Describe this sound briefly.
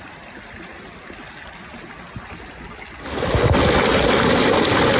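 Small rocky mountain creek running and splashing over stones.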